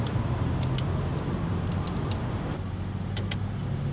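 Steady low street-traffic hum, with a few light clicks in the first second and two more near the end, from ATM keypad buttons being pressed.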